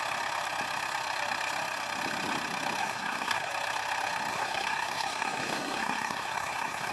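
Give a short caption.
Ford 6610 tractor's four-cylinder diesel engine running steadily.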